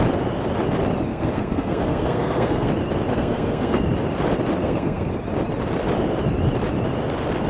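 Motorcycle riding along a highway at speed: steady wind buffeting the microphone mixed with engine and tyre noise, with a brief faint high squeal about two and a half seconds in.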